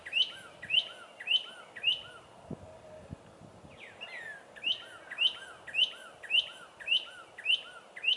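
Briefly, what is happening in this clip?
Woodland birdsong with several birds calling.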